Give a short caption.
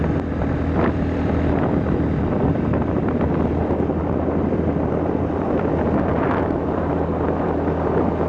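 ATV engine running steadily while riding a gravel road, with wind buffeting the microphone.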